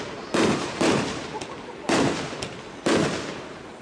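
Aerial fireworks bursting overhead: four loud bangs, roughly a second apart, each trailing off in an echo.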